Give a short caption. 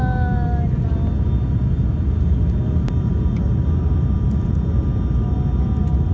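Airliner cabin noise heard from a window seat: a loud, steady low rumble of engines and airflow.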